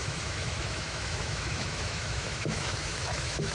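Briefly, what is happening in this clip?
A series of short dull knocks over a steady background hiss.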